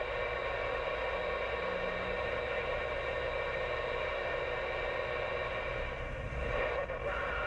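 Steady road and engine noise of a vehicle driving on a highway. A thin steady tone joins near the end.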